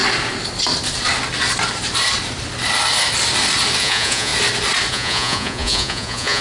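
Tulle rustling as a tulle-covered wreath is handled and turned over, mixed with light taps and clicks of foam core pieces on a cutting mat. The rustling is densest in the middle, and a sharper knock comes near the end.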